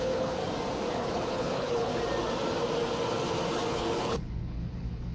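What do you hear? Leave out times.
Electric commuter train moving past the platform: wheel and track noise with a steady motor whine.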